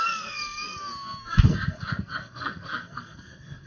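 People laughing hard: a high-pitched squeal that falls in pitch, then breathy giggling in quick rhythmic pulses, about six a second, that fades away.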